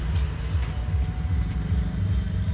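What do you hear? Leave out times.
Steady low mechanical rumble, like a running motor, with a few faint clicks.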